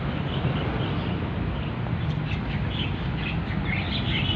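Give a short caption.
Birds chirping in the trees, many short high calls scattered throughout, over a steady low hum.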